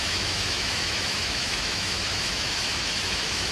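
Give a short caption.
Steady, even hiss of running water.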